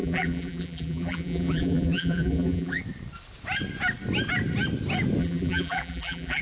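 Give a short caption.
A pack of Podenco hounds yelping in fast runs of short, high-pitched cries as they give tongue on a rabbit's trail, with brief pauses. A steady low rumble runs underneath.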